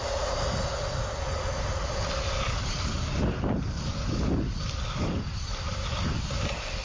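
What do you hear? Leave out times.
Wind buffeting an action camera's microphone as a BMX race bike is ridden at speed round a dirt track.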